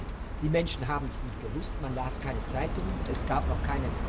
Excerpts from a nightly walk through Brussels with Stephaan; a bit of out-door tourism during a study trip on EU migration-/control policy with Iris and Nadine of v.f.h.